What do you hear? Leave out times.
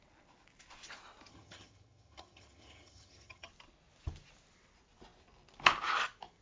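Hands handling the plastic parts and packaging of a bench knife sharpener.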